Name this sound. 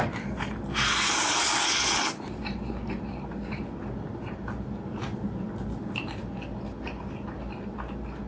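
noodle slurping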